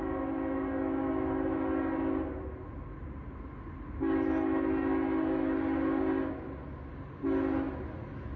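Freight locomotive's multi-chime air horn sounding the grade-crossing signal: two long blasts, a short one, then a long one that is still sounding at the end. A steady low rumble of the approaching train runs underneath.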